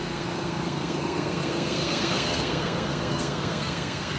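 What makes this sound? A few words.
engine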